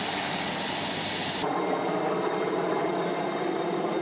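Helicopter turbine engine running, a steady high whine over a loud rushing noise; the sound changes abruptly about one and a half seconds in.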